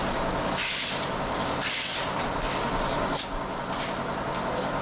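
Broom sweeping the ground in short hissing strokes about a second apart, four of them, stopping after about three and a half seconds. A steady background rumble runs underneath.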